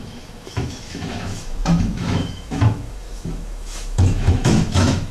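Wooden kitchen-cabinet parts knocking and bumping: a few light knocks, then a quick run of louder sharp knocks about three and a half seconds in.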